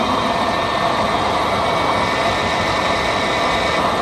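Steady mechanical hum and hiss of running workshop machinery, unchanging throughout.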